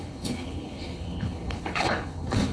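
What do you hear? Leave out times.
Soft, sticky shaving-cream slime being kneaded and pulled up off a tabletop by hand.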